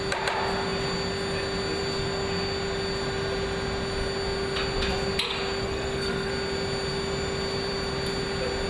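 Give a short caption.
Steady machinery hum with a constant whine, and a few short metallic clicks and knocks of hand tools on a bomb's fittings.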